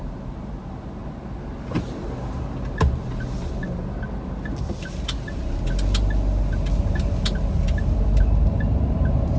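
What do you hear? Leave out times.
Inside a car pulling away from a stop and driving in city traffic.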